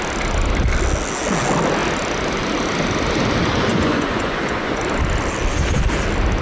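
Small waves washing onto a sandy beach, a steady hiss of surf, with gusts of wind buffeting the microphone about half a second in and again in the second half.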